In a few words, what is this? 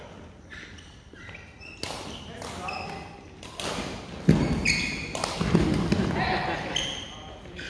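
badminton racket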